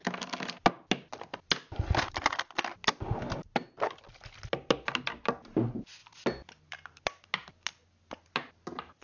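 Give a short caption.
Irregular clicks, taps and knocks of makeup brushes, compacts and containers being handled and set down on a wooden desk.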